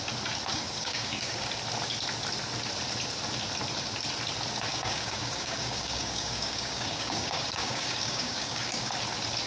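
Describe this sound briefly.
Pork meat patties frying in hot oil in a frying pan: a steady sizzle with scattered crackling pops.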